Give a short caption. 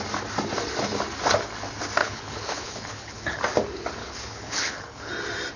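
Whiteboard eraser wiping a whiteboard clean: soft rubbing with scattered light clicks and ticks, fairly faint.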